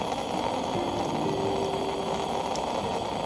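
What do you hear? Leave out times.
Gasoline pressure burner running with a steady, low roar after being lit.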